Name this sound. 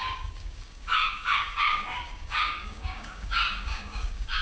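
puppy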